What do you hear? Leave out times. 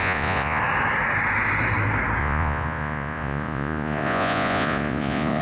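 Diesel excavator engine running under load as the machine works on a building, its pitch shifting with the work.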